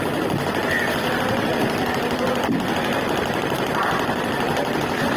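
A machine or engine running steadily with a fast, even rattle, and one sharp knock a little under halfway through.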